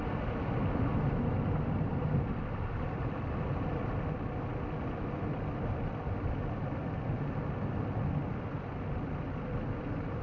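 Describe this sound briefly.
Toyota Mark X 250S cruising on an expressway.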